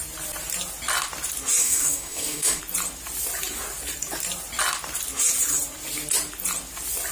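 Close-miked eating of satay: chewing and lip smacks as meat is pulled off bamboo skewers with the teeth, with scattered short sharp clicks, two louder ones about two and a half and six seconds in.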